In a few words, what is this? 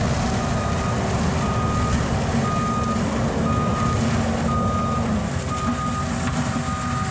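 track loader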